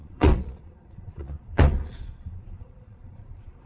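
Two doors of a Ford F-250 SuperCab slammed shut, one hard thud a little over a second after the other.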